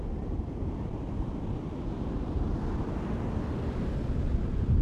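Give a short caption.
Ocean surf breaking and washing up the beach, with wind rumbling on the microphone.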